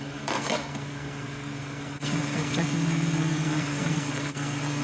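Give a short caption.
Shrimp, chicken liver and onion cooking in a steel pot, sizzling and bubbling in their own juices over a steady low hum.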